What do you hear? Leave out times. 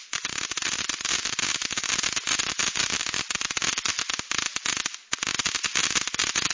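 World Class 'On The Fritz' fountain firework burning: a continuous hissing spray of dense, rapid crackles.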